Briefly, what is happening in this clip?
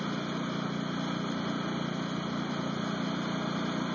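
Riding lawn mower engine running steadily, growing gradually louder as the mower drives up close.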